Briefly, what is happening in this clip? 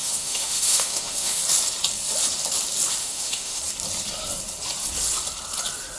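Footsteps swishing and rustling through tall grass and ferns: an irregular run of crisp rustles.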